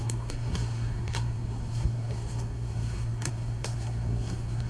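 Freshly opened trading cards being slid one by one through a stack held in the hands, with a few soft clicks as cards slip past each other, over a steady low hum.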